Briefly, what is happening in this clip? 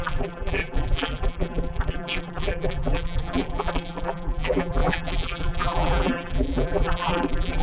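A person eating soft cream layer cake from a metal spoon: wet chewing and lip-smacking mouth sounds, with many short sharp clicks throughout.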